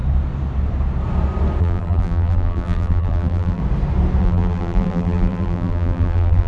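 Royal Enfield Himalayan's single-cylinder engine idling steadily, run right after an oil change so the fresh oil circulates and the level in the sight window settles.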